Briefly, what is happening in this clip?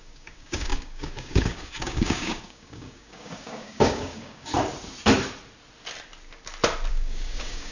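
A sealed cardboard shipping case being opened by hand. Tape and cardboard flaps rip in loud irregular tears, with knocks and scrapes as the wrapped card boxes inside are handled and set down.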